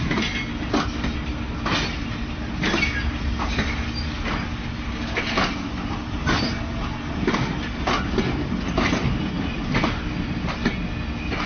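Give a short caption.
Passenger train coaches passing close by.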